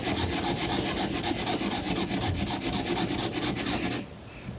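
Felt-tip marker scribbling on paper in rapid back-and-forth strokes as a picture is colored in, stopping near the end.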